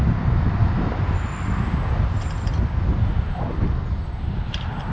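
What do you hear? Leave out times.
Road traffic passing on a city street, under a heavy low rumble of wind on the microphone of the moving camera.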